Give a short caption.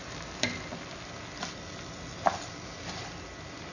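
Rice tipped from a colander into a hot pot of browned vermicelli, sizzling loudly.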